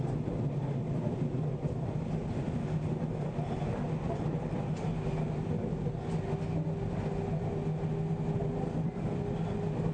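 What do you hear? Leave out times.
Interior running sound at the car end of a JR Central 313 series 8000-subseries electric motor car: a steady low rumble of wheels on rail.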